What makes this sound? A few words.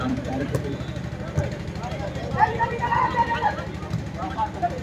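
volleyball game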